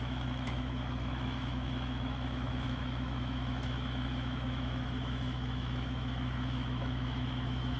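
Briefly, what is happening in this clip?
RTR40 rotator tow truck running its hydraulics to swing the boom.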